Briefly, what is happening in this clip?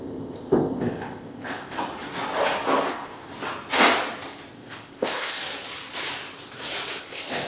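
Cardboard packaging of a computer power supply being handled: irregular rustles, scrapes and soft knocks as the box and its inserts are moved about.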